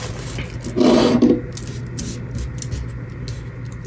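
Tarot cards being handled and slid across a tabletop: faint scrapes and light clicks, with one louder brief rustle or tap about a second in.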